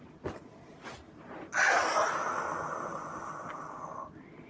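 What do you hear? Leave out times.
A person's loud breathy sounds.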